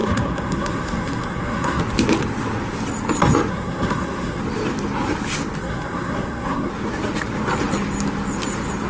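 Steady outdoor background noise with a couple of light knocks and one sharp knock about three seconds in.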